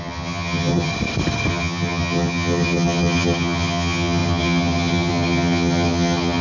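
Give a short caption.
Alstom Citadis tram passing close by on curved track, with a steady high-pitched whine from its wheels and running gear. Gusty wind buffets the microphone throughout.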